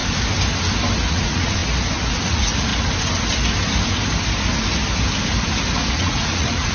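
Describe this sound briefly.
Steady rain falling on grass and open water.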